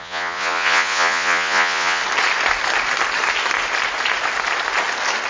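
Audience applauding: many hands clapping together, starting just after the start and keeping up a steady, dense clatter.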